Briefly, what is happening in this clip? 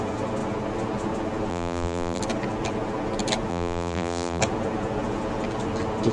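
Scattered light clicks of a computer mouse, a dozen or so at irregular intervals, over a steady electrical hum.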